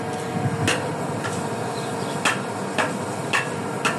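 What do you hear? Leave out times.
Steady hum of a fishing vessel's machinery.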